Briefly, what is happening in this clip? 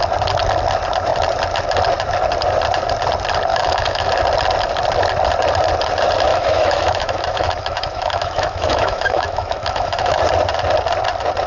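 Trek Top Fuel 9.8 full-suspension mountain bike rolling fast down a loose gravel track: tyres crunching over stones and the bike rattling, with a steady buzzing hum.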